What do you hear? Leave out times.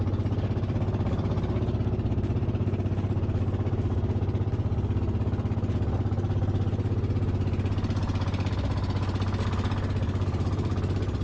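Small fishing boat's engine running steadily at cruising speed, a loud, even low drone.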